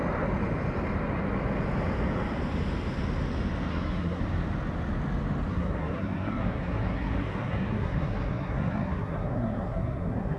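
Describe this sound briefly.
Steady low rumble of distant vehicle noise, even throughout, with no clear rise or fall.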